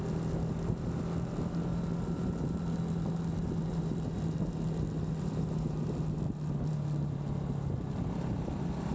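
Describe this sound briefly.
Small motorcycle's engine running steadily at cruising speed, heard from the rider's position, its low note holding nearly level under a steady rush of road noise.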